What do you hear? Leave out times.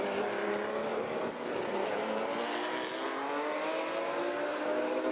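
Ferrari 512 BB LM's 4.9-litre flat-12 racing engine under power.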